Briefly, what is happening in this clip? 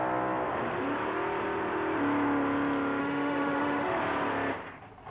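Drag racing cars' engines running loud at the starting line and revving up, with rising pitch sweeps as cars accelerate away down the strip. The sound breaks off abruptly a few times.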